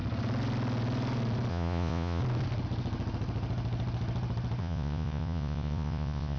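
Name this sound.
ATV engine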